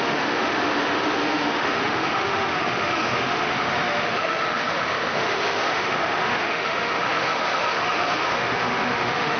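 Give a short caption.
Case tractor's diesel engine running steadily under load while pulling a reversible plough through stubble.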